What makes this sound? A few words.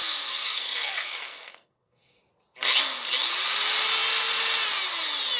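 rotary hammer drill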